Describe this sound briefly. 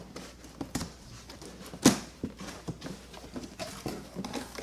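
A cardboard box being opened by hand: scattered scrapes, taps and rustles of hands and a box cutter on cardboard.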